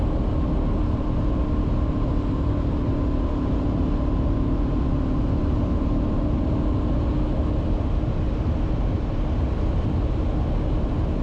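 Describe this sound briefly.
Honda CB500F's 471 cc parallel-twin engine running steadily at cruising speed, with wind and road noise.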